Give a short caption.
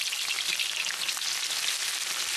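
Chopped onions dropped into hot oil in a large iron karahi, frying with a loud sizzle and crackle as a metal spatula stirs them.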